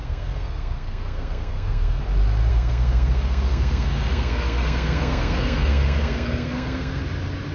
Someone singing opera and street traffic
Barcelona, Spain